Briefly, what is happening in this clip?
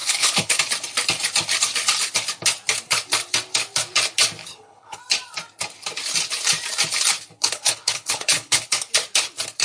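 Wire whisk beating eggs and sugar by hand in a plastic bowl: quick, even clicking strokes of the wires against the bowl.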